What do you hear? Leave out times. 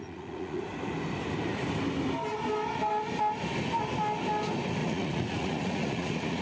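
The Maitree Express passenger train passing at speed.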